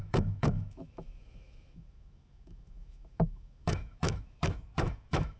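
Ball-peen hammer striking the end of a screwdriver held against a power steering component, driving at a stuck part: four quick strikes at the start, then after a pause of about two seconds a steady run of about seven strikes, two to three a second.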